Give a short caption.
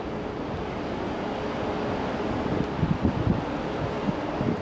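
Street traffic with city buses running close by, and wind buffeting the microphone.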